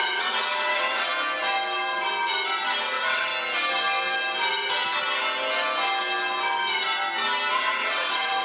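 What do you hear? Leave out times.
A ring of eight church bells, the oldest of them a tenor cast in 1441, ringing changes. The strikes follow one another in a steady, unbroken stream, each bell's ring overlapping the next.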